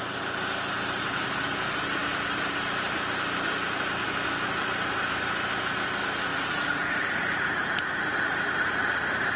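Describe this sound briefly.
A 2008 Volkswagen Golf Mk5's 1.6-litre naturally aspirated inline-four idling steadily, heard from beneath the car, with a steady high-pitched whine running through the engine note.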